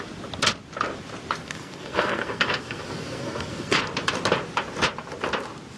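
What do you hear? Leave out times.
Aluminium foil crinkling and crackling as it is pressed down and folded around the rim of a metal baking tray, in irregular bursts of small crackles.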